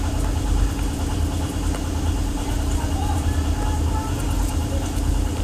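Steady low background hum, even throughout, with no distinct events.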